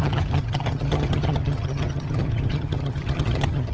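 Wind buffeting the microphone of a camera riding on a moving bicycle, a steady low rumble, with frequent small clicks and rattles from the bike rolling over a rough lane.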